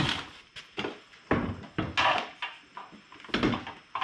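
A series of irregular knocks and clunks as a plastic Solo backpack sprayer, its tank and wand, is handled and set down on a metal table-saw top.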